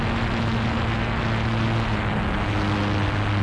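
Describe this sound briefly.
Motor and propeller of a radio-controlled model airplane, close to the onboard camera: a loud, steady drone with a hum that shifts slightly in pitch a few times as the throttle changes, over rushing wind on the microphone.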